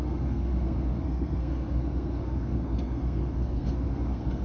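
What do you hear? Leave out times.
Steady cabin roar of a Boeing 737-900 in descent, heard from a passenger seat: the CFM56 engines and the rush of air along the fuselage as a deep, even rumble. A few faint clicks sound now and then.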